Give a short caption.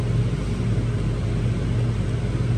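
Steady low hum inside a standing commuter train carriage.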